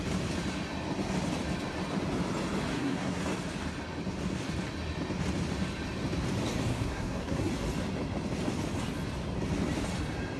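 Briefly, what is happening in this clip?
Freight train of tank cars, covered hoppers and a gondola rolling past close by: a steady rumble of steel wheels on rail with repeated clacking as the wheels pass over the rail joints.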